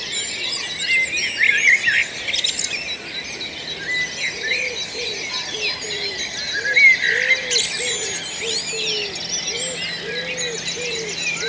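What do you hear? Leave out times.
Dawn chorus: many songbirds singing and chirping at once, a dense overlapping mix of trills and short calls.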